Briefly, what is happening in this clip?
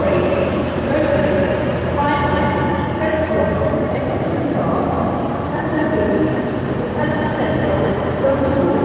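Diesel multiple unit running at a station platform, its engine and machinery giving a steady drone with shifting pitched tones under the echo of the train shed.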